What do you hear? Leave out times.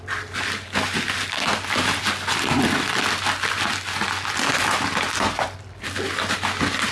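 Plastic bubble wrap crinkling and rustling as it is handled and pulled off a toy car, with many sharp crackles throughout.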